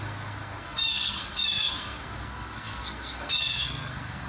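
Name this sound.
bird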